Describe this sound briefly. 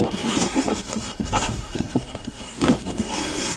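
Rustling, scraping and scattered clicks of gloved hands handling a soft-sided fish bucket and opening its round mesh lid.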